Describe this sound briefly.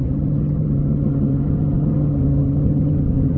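Saab 9-5 Aero's turbocharged 2.3-litre four-cylinder running steadily, heard from inside the cabin on a downhill run.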